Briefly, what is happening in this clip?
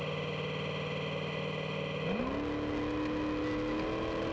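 Class 1 desert race car's engine heard from inside the cockpit.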